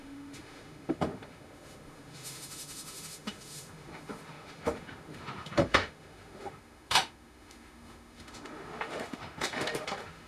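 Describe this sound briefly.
Kitchen clatter while cooking on a gas hob: metal pots, lids and utensils clanking and clinking at irregular intervals, with a few longer rasping noises between the knocks.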